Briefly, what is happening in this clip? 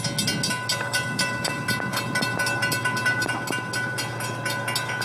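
Railroad grade-crossing warning bell ringing with rapid, evenly spaced strokes while the signals flash and the gate arms lower.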